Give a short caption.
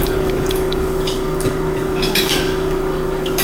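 Light clicks and clinks of plates and food being handled at a breakfast table.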